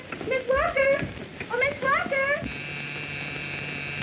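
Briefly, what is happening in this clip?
Voices talking in quick short bursts.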